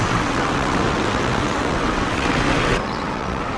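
Steady outdoor background noise, like distant road traffic. About three seconds in it changes abruptly to a quieter, duller hush.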